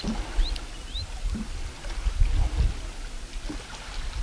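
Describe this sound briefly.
Irregular low rumble of wind on the microphone and water lapping against a small fishing boat.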